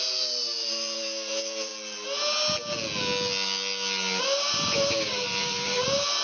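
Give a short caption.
Small air-powered disc sander running against cured polyester fibreglass repair, a steady high whine whose pitch sags and recovers as it is pressed on and eased off.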